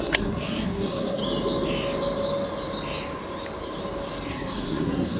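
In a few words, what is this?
starling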